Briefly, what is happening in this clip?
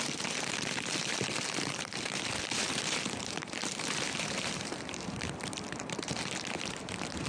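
Footsteps crunching in fresh snow.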